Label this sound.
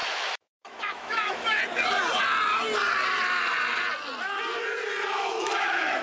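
haka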